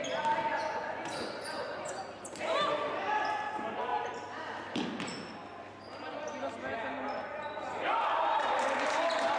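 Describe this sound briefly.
Basketball being dribbled on a hardwood court, with voices calling out during play, echoing in a large sports hall.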